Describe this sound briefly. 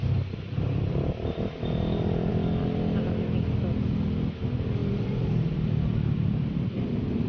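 Motorcycle engine running steadily while riding through city traffic, with road and wind noise and the sound of nearby vehicles passing.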